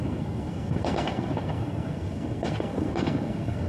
George St, Flushing, NY, USA - Ridgewood neighborhood celebrating the 4th of July.
Ridgewood neighborhood celebrating the 4th of July.